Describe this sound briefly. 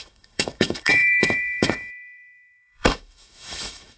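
Footsteps.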